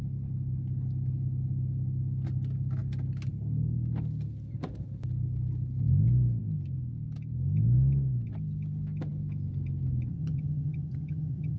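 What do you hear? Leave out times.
Nissan 350Z Nismo's 3.5-litre V6, heard from inside the cabin, running at a steady cruise.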